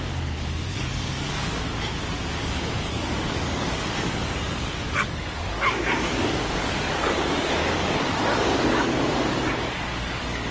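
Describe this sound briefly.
Surf breaking and washing up the beach, with wind buffeting the microphone. Under it is the low, steady running of an off-road jeep's engine as it drives through the shallow surf.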